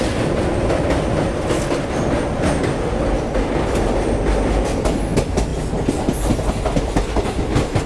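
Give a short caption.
Jabalpur–Coimbatore Superfast Special passenger train running at speed, heard from aboard: a steady rumble and rush of wheels on rails.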